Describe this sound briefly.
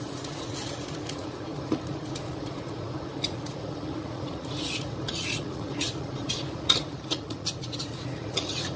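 A spatula scrapes fried soto spice paste out of a stainless-steel pan into a pot of boiling broth.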